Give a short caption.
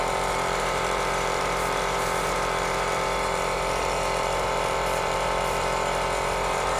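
Handheld hair dryer running steadily, blowing on a freshly airbrushed crankbait to dry the wet paint.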